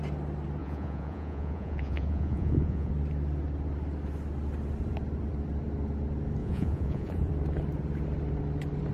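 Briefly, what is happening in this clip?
Goldoni Joker 10S+ walk-behind tractor's 8.5 hp petrol engine idling steadily, a low even hum with a few faint clicks over it.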